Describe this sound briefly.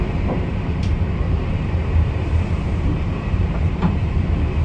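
VIRM double-deck electric train running on the line, heard from the driver's cab: a steady low rumble of wheels on rail, with a few faint clicks.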